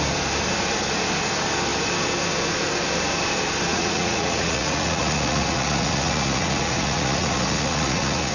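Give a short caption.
Kärcher HD 7/11 high-pressure washer running steadily under load, its pump holding about 110 bar: a steady hum with an even hiss.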